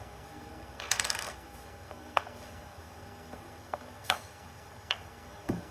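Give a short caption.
Plastic chess pieces clicking as they are picked up and set down on a folding chess board.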